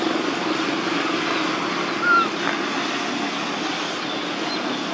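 Steady outdoor background noise with a faint low hum, and a single brief rising squeak about two seconds in.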